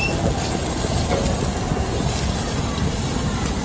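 Fish fillets sizzling softly on a hot griddle plate over a portable propane camp stove, with wind rumbling on the microphone. A bird gives a short chirp just after the start.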